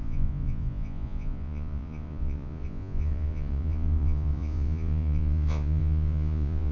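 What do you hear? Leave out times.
Road noise inside a moving car: a steady low rumble of engine and tyres.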